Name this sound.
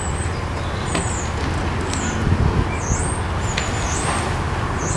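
bird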